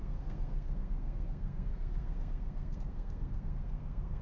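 Wind buffeting the microphone: a loud, steady low rumble, with a few faint clicks about three seconds in.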